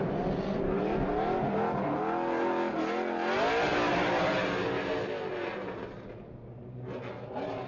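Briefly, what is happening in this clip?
Ford Mustang V8 drift car's engine revving hard, the revs swinging up and down over and over through the drift, with screeching from the spinning rear tyres.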